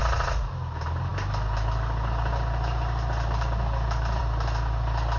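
Subaru Forester EJ25 flat-four engine running at idle with repeated sharp knocking from inside: rod knock from a failing engine. A louder rush of noise comes briefly at the very start.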